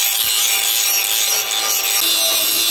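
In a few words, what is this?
angle grinder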